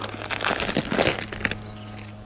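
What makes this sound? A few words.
plastic bag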